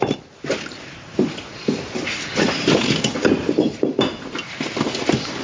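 Loose old bricks knocking and clattering against each other as a garden brick wall is pulled down and people step over the rubble heap: a scatter of separate sharp knocks and clinks, the loudest about three and a half seconds in.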